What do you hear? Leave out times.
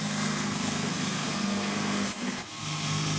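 Cordless drill running at speed, boring a hole through an aluminum angle bracket. It runs in two stretches.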